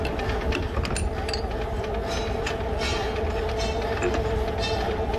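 Steady machine hum of a metal lathe, with scattered clicks and rattles of steel chips and the turned part being handled.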